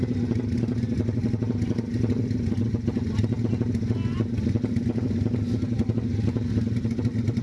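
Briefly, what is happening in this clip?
Modified drag-race motorcycle engine idling steadily, its pitch holding level without revs.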